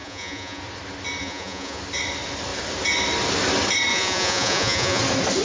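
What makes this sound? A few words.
passenger train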